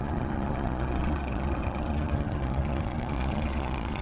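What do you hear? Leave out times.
Massey Ferguson 240 tractor's three-cylinder diesel engine running steadily under load, driving a wheat thresher through its PTO shaft, with the thresher's threshing noise mixed in.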